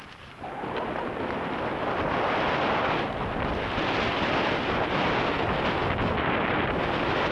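Mountain bike riding down a muddy, leaf-strewn woodland trail: wind noise on the camera's microphone over tyre roar and the rattle of the bike over bumps. The level dips briefly just under half a second in, and there is a louder burst about six and a half seconds in.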